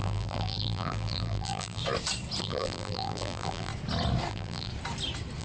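Pigs grunting, a scatter of short grunts at irregular intervals.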